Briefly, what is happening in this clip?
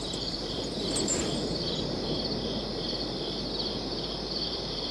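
Crickets chirping steadily, a night-time ambience, over low background noise.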